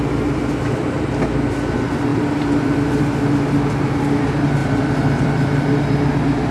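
Steady hum of cooling machinery: a low drone with a fainter tone above it, and a faint high whine in the middle stretch.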